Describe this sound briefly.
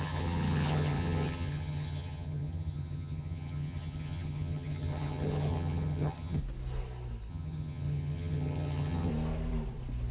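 BMW 135i's turbocharged inline-six, heard from inside the cabin, accelerating: the engine note climbs and drops back several times as the manual gearbox is shifted up.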